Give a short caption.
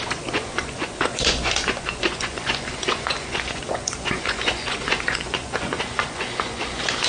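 A person chewing a mouthful of chicken pot pie in a pastry crust, with faint, irregular small crunches and mouth sounds.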